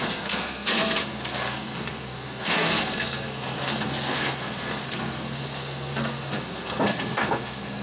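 Caterpillar 316C excavator bucket smashing scrap metal down in a dump truck trailer: sharp metal bangs, the loudest about two and a half seconds in and two more close together later on, over the steady hum of the excavator's diesel engine.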